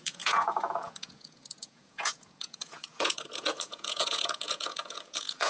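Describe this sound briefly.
Irregular light clicks and taps of small hard parts being handled and set down, with a few sharper knocks standing out, typical of working on a small diecast model car by hand.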